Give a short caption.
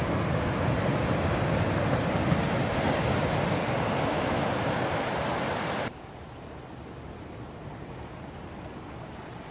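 Pacific Ocean surf washing up a beach in a steady rush of foam.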